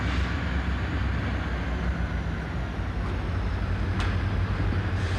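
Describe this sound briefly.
Diesel freight locomotives at work.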